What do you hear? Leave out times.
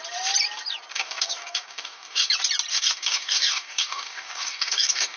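Repeated short squeaks with light clicks and taps from hand work on a newly installed sectional garage door.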